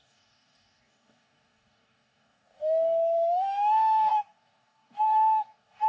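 Common loon calling: one long clear note that rises and then holds for about a second and a half, followed by two shorter notes at the same pitch.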